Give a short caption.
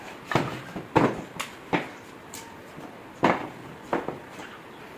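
Irregular sharp wooden knocks and clacks, about twenty, as laminated plywood drawer panels are set down, knocked into place and fitted on a wooden workbench, with pneumatic brad nailer shots among them.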